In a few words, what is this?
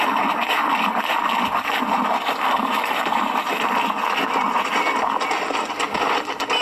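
tiger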